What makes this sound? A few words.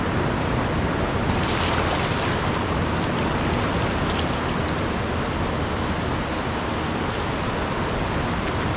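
ocean surf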